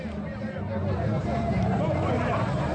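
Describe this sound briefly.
Hubbub of a large crowd on the move: many overlapping voices talking and calling out over a steady low rumble.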